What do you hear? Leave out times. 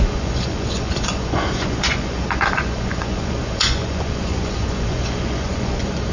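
Scattered small clicks and taps of a steel ball bearing being pressed by hand into a plastic bearing block.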